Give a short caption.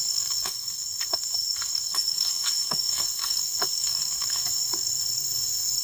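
A hand saw cutting through a felled log: scraping strokes with sharp irregular clicks.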